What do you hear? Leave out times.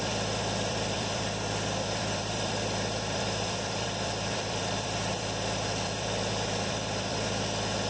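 Kubota BX23S sub-compact tractor's three-cylinder diesel running steadily while its backhoe works.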